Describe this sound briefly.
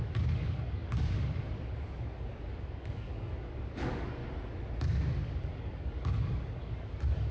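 A basketball being dribbled on a hardwood gym floor.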